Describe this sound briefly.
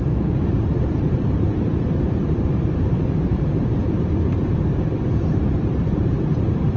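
Steady in-flight cabin noise of an Airbus A321-200 airliner: engine and airflow noise, deep and even, with a faint steady hum.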